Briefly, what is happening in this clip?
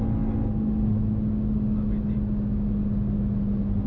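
Inside an Audi hatchback cruising on a motorway: steady engine drone and road and tyre rumble.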